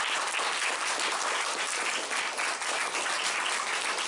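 Class audience applauding with a steady run of clapping.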